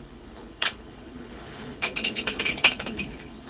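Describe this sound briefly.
Small metal plumbing fittings handled by hand: a few sharp clicks.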